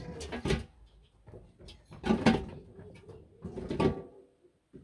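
Dry, flat dung fuel cakes being pulled off a stack and dropped into a metal basin: a series of rough scraping clatters, about one every second and a half.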